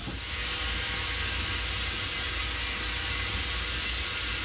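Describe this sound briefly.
Steady hiss of the M7 rail car toilet's flush spray.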